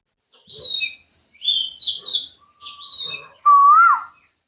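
Birds chirping: a run of short, high chirps, then a louder single call that slides up and down about three and a half seconds in.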